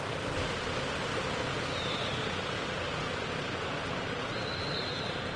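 Steady, even rushing background noise of a large indoor arena, with no distinct hoofbeats from the galloping horse on the soft dirt. A faint high whistle-like tone sounds briefly twice.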